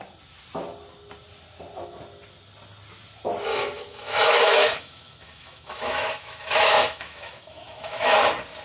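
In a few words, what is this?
broom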